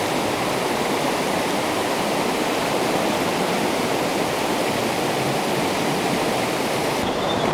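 Mountain stream water running steadily over rocks, an even rushing wash. About seven seconds in the hiss abruptly thins.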